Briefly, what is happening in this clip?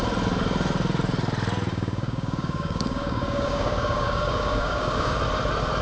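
Suzuki V-Strom motorcycle engine running steadily on the overrun, engine braking in first gear down a dirt-road descent, heard from the rider's seat.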